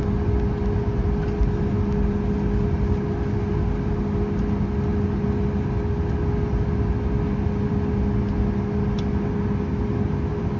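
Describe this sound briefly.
Cabin noise of a Boeing 737 MAX 8 taxiing, its CFM LEAP-1B engines at idle: a steady hum with a fixed pitch over a low, uneven rumble.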